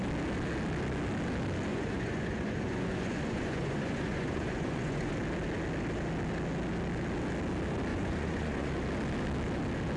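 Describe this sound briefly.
Go-kart engine running hard at racing speed, heard loud and close from a camera mounted on the kart, a steady unbroken drone throughout.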